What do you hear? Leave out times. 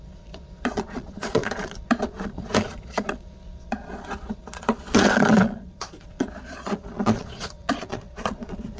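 Thick freezer frost being chipped and pried apart with a knife.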